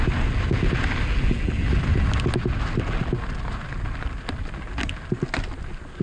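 Mountain bike rolling downhill on a dry dirt singletrack: tyres crackling over dirt, twigs and pine needles, with irregular clicks and rattles from the bike over a low rumble, easing off a little toward the end.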